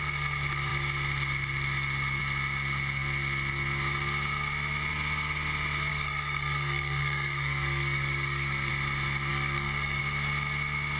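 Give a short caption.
Weight-shift microlight trike's engine and propeller droning steadily in flight, with slow, slight rises and falls in pitch.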